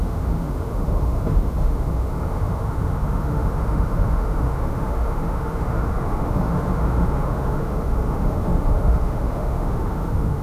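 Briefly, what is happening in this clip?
Car driving through town: steady, mostly low-pitched engine and road noise.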